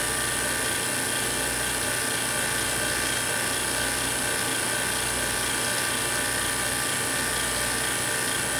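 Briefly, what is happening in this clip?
Steady electrical hum and whine from the plasma-chamber rig, running without change while a high-voltage glow discharge lights the low-pressure krypton and argon in the glass bottle.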